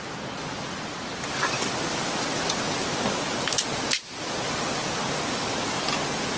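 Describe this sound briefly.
Thin wooden kindling sticks being set into a steel firepit: a few light knocks and clicks.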